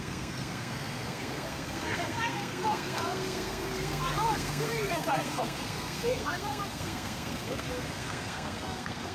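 Busy wet-street ambience: a steady hum of traffic and tyres on the wet road, with passers-by talking close by in the middle stretch.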